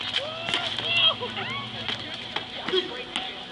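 Sharp slaps and snaps of strikes and blocks from a two-person kung fu set, about seven of them spread unevenly, with short voice sounds between them.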